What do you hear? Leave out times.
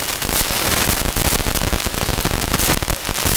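Loud, continuous crackling noise on the microphone feed, dense and irregular, with no voice over it.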